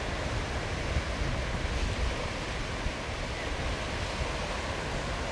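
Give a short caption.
Surf breaking and washing on a beach as a steady wash of noise, with wind noise on the microphone.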